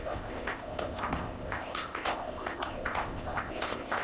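Table tennis ball in a fast rally, struck by bats and bouncing off the table and a Returnboard rebound board: a quick, irregular string of sharp clicks, several a second.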